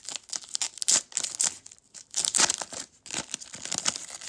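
A Pokémon booster pack's foil wrapper crinkling and tearing as it is torn open by hand, in irregular bursts with brief pauses.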